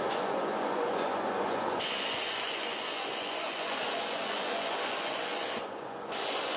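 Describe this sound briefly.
Electric arc welding on the steel tube frame of a homemade trike: a steady crackling hiss laid down as a series of short welds, with brief pauses between them.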